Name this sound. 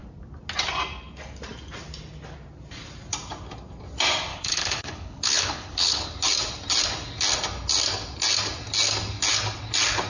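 ratchet wrench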